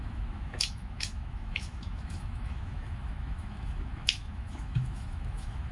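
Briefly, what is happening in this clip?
Scattered wet, sticky clicks, about seven in all.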